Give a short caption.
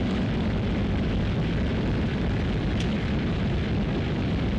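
Jet airliner heard from inside the cabin, its engine noise growing steadily louder.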